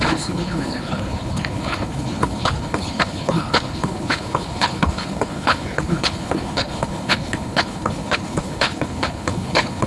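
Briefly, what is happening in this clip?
A football being juggled by foot in freestyle practice.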